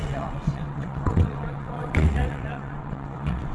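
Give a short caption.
Football match sound on an artificial-turf pitch: scattered distant shouts from the players, and now and then the sharp thud of the ball being kicked. A steady low hum runs underneath.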